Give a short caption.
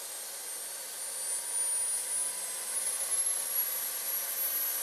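Small gas turbine engine in a 5½-inch gauge model of the English Electric GT3 locomotive, running with a high whine over a jet-like hiss.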